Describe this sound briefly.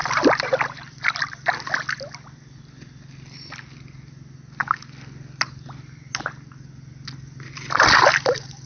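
Water splashing in a shallow stream as fish thrash at the surface: several separate bursts of splashing.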